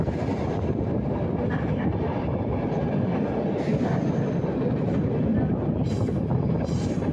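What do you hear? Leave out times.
C6 Tunnelbana metro car running on its track, heard from inside: a steady rumble of wheels on rails.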